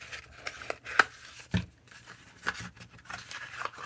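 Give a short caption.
Small kraft cardboard box handled and opened by hand: faint rustling and scraping of the card flaps, with scattered small clicks and taps.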